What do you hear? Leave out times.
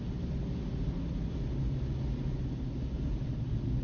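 Car engine running at track speed with heavy tyre and road rumble, heard from inside the cabin; a steady, loud drone.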